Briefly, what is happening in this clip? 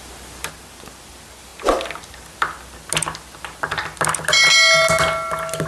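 A silicone spatula clicking and knocking against a glass mixing bowl as chocolate mousse mixture is scraped out and poured into a loaf pan.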